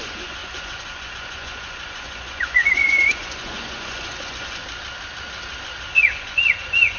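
A person whistling close by: one short whistle about three seconds in, then a run of quick downward-sliding whistle notes near the end that rise into a held note, over a low background rumble.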